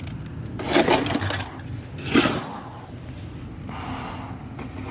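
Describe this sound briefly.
A shovel scraping and scooping wet concrete out of a wheelbarrow and tipping it into a fence-post hole.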